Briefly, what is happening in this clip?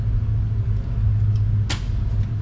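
Metal hand tools clinking and tapping a few times against the car's rear bolts as they are checked for tightness.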